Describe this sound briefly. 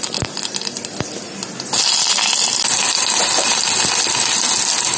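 Potato chunks frying in hot oil with cumin seeds in a metal pot.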